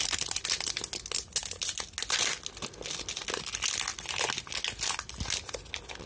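Foil wrapper of a Pokémon trading-card booster pack crinkling and tearing as it is opened by hand, in a dense run of irregular crackles with a louder crackle near the middle and another near the end.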